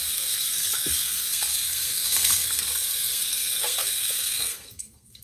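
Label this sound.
water tap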